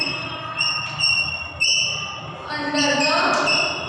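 Chalk squeaking on a chalkboard while words are written: several short, high squeals, each a fraction of a second to about a second long, with voices murmuring underneath.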